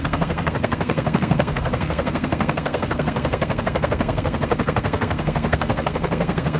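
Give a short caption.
Rapid automatic gunfire, a fast even rattle of shots, over a steady low engine drone.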